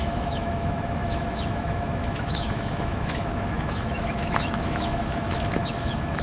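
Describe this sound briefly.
Outdoor ambience: small birds chirping in short, repeated falling notes over a steady low rumble and a faint constant whine.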